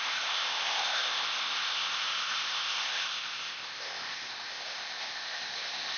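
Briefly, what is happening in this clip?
A 1961 Lionel Alco toy diesel locomotive running around its track with its cars in tow, making a steady mechanical running noise that swells and eases as the train circles the loop.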